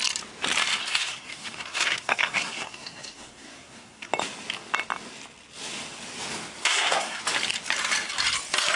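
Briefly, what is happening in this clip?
Irregular clattering and knocking of hard plastic and metal scrap-appliance parts being handled, pulled apart and dropped during dismantling.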